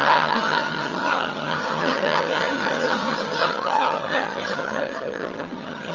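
Live stand-up audience laughing after a punchline, loudest at the start and slowly dying away.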